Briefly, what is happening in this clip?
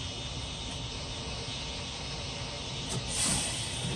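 Ride noise of an R42 New York City subway car: a steady rumble of wheels on rail.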